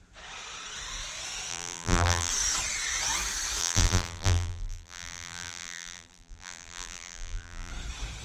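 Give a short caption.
Electric RC monster truck's motor whining in several bursts as it speeds up and jumps, with a few sharp thumps as it lands and hits the ground.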